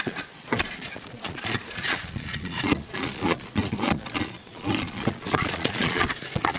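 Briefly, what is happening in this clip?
Shovels and a hammer tearing old asphalt shingles off a roof: a busy, irregular run of scrapes, knocks and the clatter of loose shingle pieces on the roof deck.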